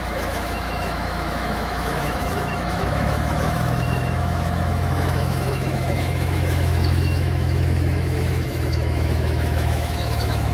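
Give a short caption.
Tube-Line TL50 inline bale wrapper running on its Honda gas engine while wrapping bales in plastic.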